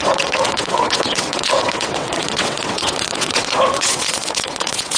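Wood fire in a backyard fire pit crackling, a dense, irregular scatter of sharp pops and snaps.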